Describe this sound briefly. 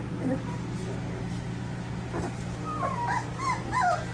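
Three-week-old Labrador puppies whimpering.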